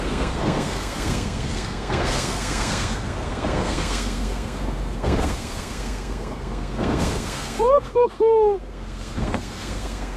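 Small rigid inflatable boat running fast through a choppy sea: heavy wind buffeting on the microphone and rushing water and spray that surge every second or so as the hull meets the waves. About seven and a half seconds in, a voice gives three short whooping calls.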